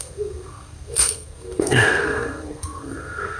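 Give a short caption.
Light metallic clicks and ticks of a lock pick and tension wrench working the pins of a 5-pin Master Lock padlock, scattered and irregular.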